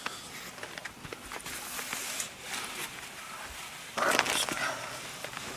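Rustling of landing-net mesh and the fabric of a padded carp cradle as the net is drawn out from under a caught carp, with faint scattered clicks. About four seconds in comes a louder burst of rustle lasting about half a second.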